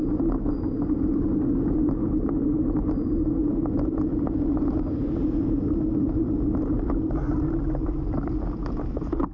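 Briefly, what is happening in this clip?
Steady rumble of wind and road noise on a bike-mounted camera while a folding bike is ridden along the road, with frequent small clicks and rattles from bumps.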